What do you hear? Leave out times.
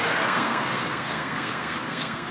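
Paintbrush swept in quick repeated strokes through wet glaze on a garage door to draw faux wood grain.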